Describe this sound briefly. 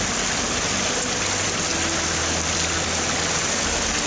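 Shallow mountain creek rushing over stones as a hiker wades through it in water shoes; a steady hiss of water.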